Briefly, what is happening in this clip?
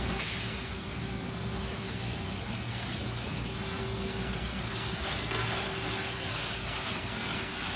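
Tunnel car wash machinery running: a steady hum of motors and pumps under spraying water, with short sharp hisses of air several times.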